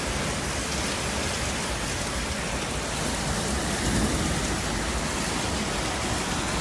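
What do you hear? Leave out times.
Heavy storm rain and gusting wind: a steady rushing hiss.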